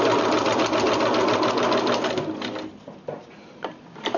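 Electric sewing machine running a straight stitch through a cardboard-backed paper postcard: a rapid, even run of needle strokes that slows and stops about two and a half seconds in, followed by a few light clicks.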